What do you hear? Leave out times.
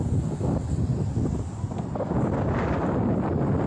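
Road traffic passing, heard under loud wind buffeting the microphone.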